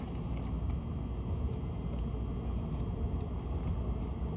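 Shinkansen bullet train running fast, heard from inside the passenger cabin: a steady, deep rumble that does not let up.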